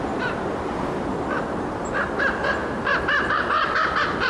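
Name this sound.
bird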